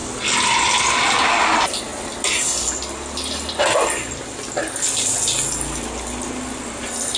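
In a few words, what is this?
deep frying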